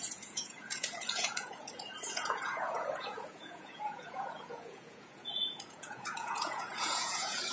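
A large flock of feral pigeons: wings clatter in bursts as birds take off and land, over cooing from the flock.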